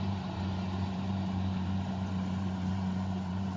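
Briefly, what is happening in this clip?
Kubota combine harvester's diesel engine running steadily as it cuts rice, a constant mechanical drone that grows gradually fainter as the machine moves away.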